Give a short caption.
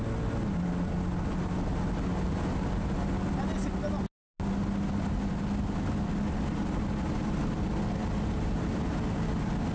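In-cabin sound of a Mitsubishi Lancer Evolution's turbocharged four-cylinder at speed on a drag run: a steady engine note with road and wind noise.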